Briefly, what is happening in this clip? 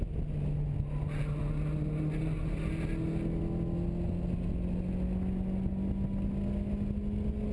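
Mitsubishi Lancer Evolution VIII's turbocharged four-cylinder engine heard from inside the cabin under hard track driving.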